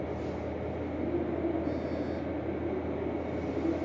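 Steady hum inside a 735-series electric train standing at a platform, its onboard equipment running, with a faint steady high whine.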